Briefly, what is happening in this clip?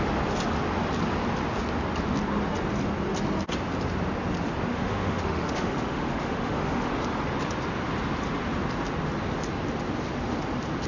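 Steady road traffic noise.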